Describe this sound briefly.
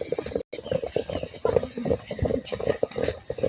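Several players' feet tapping footballs in quick, irregular touches during a ball-control drill, a busy patter of dull thuds.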